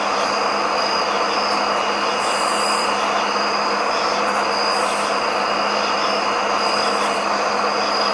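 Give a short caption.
Steady night chorus of insects: an unbroken high trill with a fainter band that comes and goes, over a constant low hum.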